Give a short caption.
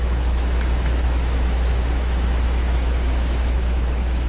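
Computer mouse clicking now and then, scattered single clicks and some quick double clicks, over a steady low hum and faint hiss from the recording.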